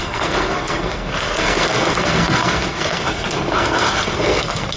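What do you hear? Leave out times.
Clear polyethylene plastic bag crinkling and rustling as a boxed appliance part is handled and pulled out of a foam packing insert, with foam pieces rubbing. A few sharp knocks stand out.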